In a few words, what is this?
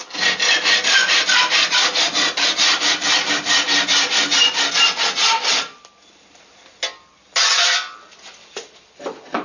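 handsaw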